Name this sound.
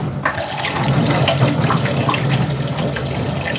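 pouring liquid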